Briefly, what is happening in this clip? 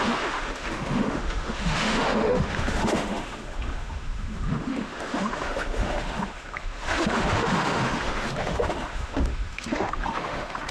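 Water splashing and rushing around an inflatable kayak paddled through a shallow river, coming in irregular surges.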